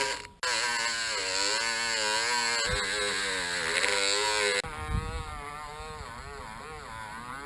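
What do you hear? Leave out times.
Electric drill spinning a small cleaning wheel inside the rusty steel bush eye of a suspension trailing arm, scouring rust and nicks out of the bore to leave it smooth. The drill's pitch wavers as it is pressed into the metal.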